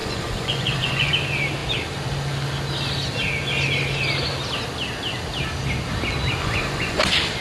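A golf club striking a ball on a tee shot: one sharp crack about seven seconds in, the loudest sound. Small birds chirp throughout over a steady low hum.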